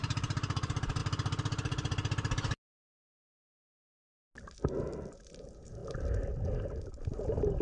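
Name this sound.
boat engine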